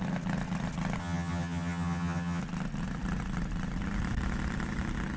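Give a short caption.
Seven-cylinder model radial engine running on the ground, its propeller turning.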